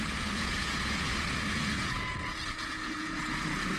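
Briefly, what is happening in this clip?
HSP XSTR Pro RC car's electric motor running on a 3-cell LiPo, its whine repeatedly rising and falling in pitch as the car speeds up and slows, over a steady hum.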